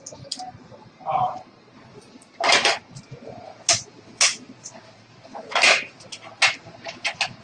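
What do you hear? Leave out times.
Poker chips clacking against one another as a dealer stacks and sorts them on the table.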